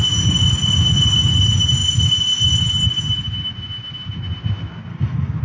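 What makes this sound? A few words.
bell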